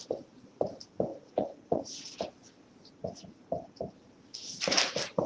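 Marker writing on a whiteboard: a run of short taps and scratchy squeaks as letters are drawn, with a longer, louder stroke just after four and a half seconds in.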